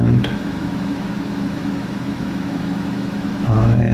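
A man's short hesitation sounds, like a held 'um', at the very start and again near the end. Between them there is only faint steady room hiss.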